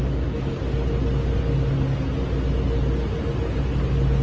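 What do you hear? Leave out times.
Metro-North M8 electric multiple-unit train standing at a station platform, its onboard equipment humming steadily with a low drone and a steady mid tone.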